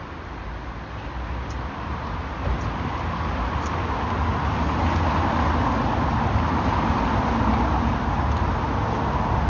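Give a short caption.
A road vehicle passing on the street.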